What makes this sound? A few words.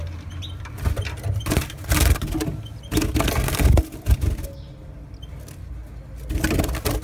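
rustling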